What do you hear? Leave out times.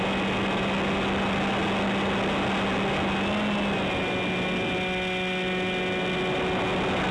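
Radio-controlled model plane's motor and propeller heard from a camera on its wing.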